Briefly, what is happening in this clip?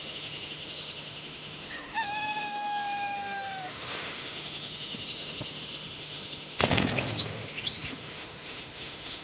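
Small songbirds twittering high and thin.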